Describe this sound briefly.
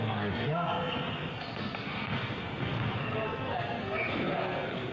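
Basketball dribbled and bouncing on a hardwood gym court, with voices of players and spectators carrying through the hall.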